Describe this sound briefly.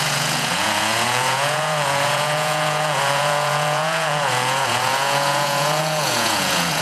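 Several compact demolition-derby cars' engines running at once.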